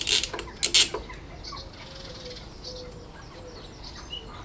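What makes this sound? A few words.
ratchet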